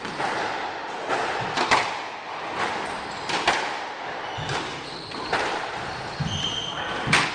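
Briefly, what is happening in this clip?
Squash rally.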